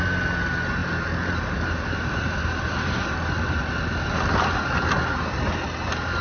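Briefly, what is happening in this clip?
Small motorcycle engine running while riding along a road, its note rising and falling with the revs.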